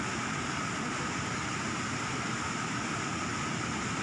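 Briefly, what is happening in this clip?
Fast, muddy floodwater rushing through a concrete weir channel in a steady, unbroken roar.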